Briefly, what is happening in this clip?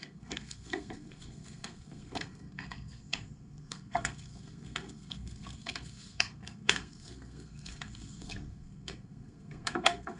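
Irregular small metallic clicks and knocks of a hex key working the axle bolts of an inline skate's frame, tightening them a little at a time, mixed with knocks from the skate being handled.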